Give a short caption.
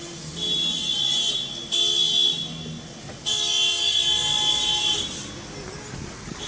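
Car horns honking repeatedly.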